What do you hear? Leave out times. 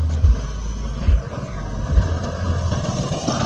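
Jet engines of a SilkAir twin-engine airliner climbing away after take-off: a steady noise with a hiss, with low gusts of wind rumbling on the microphone.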